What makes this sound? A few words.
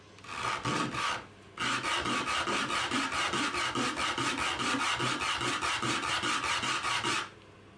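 hand sanding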